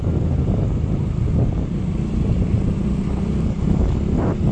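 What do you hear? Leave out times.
Wind buffeting the microphone of a moving motorcycle, over the motorcycle's engine running steadily.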